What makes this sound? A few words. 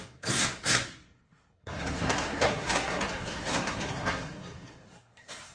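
power drill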